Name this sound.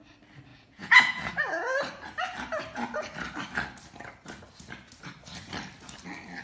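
dog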